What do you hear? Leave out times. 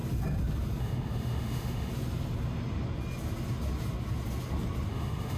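Inside a JR 817-series electric train.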